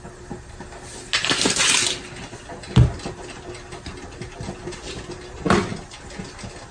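Garlic powder being shaken from its shaker over a pan of cream sauce: a short rattling shake about a second in, one sharp knock about three seconds in, and another brief shake near the end.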